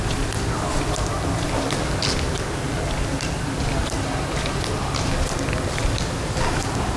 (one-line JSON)
{"title": "Via Giacomo Ciamician, Trieste, Italy - night walk", "date": "2013-09-07 00:41:00", "description": "street at night with steps", "latitude": "45.65", "longitude": "13.77", "altitude": "44", "timezone": "Europe/Rome"}